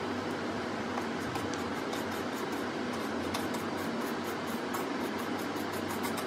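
Steady hiss of room noise with a faint low hum and scattered faint light ticks.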